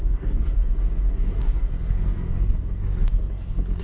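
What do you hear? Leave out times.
Suzuki 4x4's engine running at low speed on a rough off-road track, heard from inside the cabin as a steady low drone and rumble.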